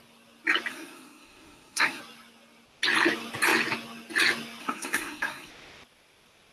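Light clicks and taps of plastic lab tubes being handled in a tube rack on a bench, a few at first, then a quicker cluster in the middle, over a faint steady hum.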